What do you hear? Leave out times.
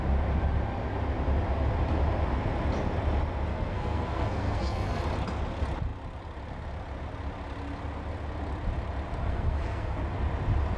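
KiHa 120 diesel railcar rolling slowly along the platform with its diesel engine running, over the steady low rumble of diesel engines.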